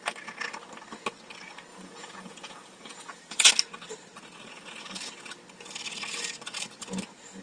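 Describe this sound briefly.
Scattered small clicks and taps of plastic parts being handled as an LED strip is worked out of a car's third brake light housing.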